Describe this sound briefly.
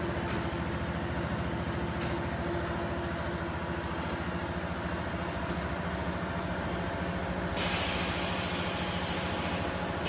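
Semi-automatic PET bottle blowing machine running with a steady hum, broken by loud hisses of compressed air from its blow-and-exhaust cycle.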